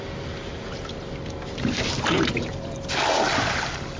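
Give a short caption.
A cast net is thrown from a small inflatable boat: a short rush of noise.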